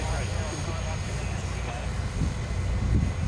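Hornet micro unmanned helicopter hovering some distance off, a steady low rotor hum, with a short laugh at the start.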